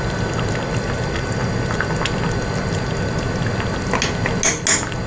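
Chicken curry in coconut milk simmering in a pan with a faint, steady bubbling. About four seconds in come a few sharp clinks as a spoon knocks against the pan, the loudest sounds here.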